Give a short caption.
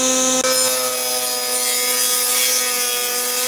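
Combination woodworking machine (table saw and jointer-planer) running steadily as wooden boards are fed through it. Its motor hum sags briefly in pitch a few times under the load of the cut, over a constant high hiss of cutting.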